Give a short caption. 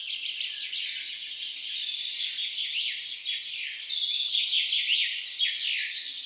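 Parrot chicks calling: a dense, continuous chatter of rapid high-pitched chirps from several birds at once, swelling and fading in waves.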